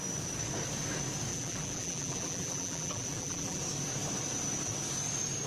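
Muller Martini Amigo Plus perfect binder running: a steady mechanical din with a constant high-pitched whine over a low hum, and a few faint clicks.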